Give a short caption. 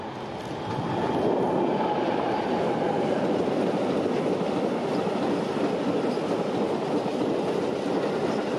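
Train of empty flat freight wagons rolling past close by on the rails.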